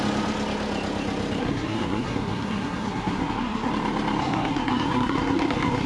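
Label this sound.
car engine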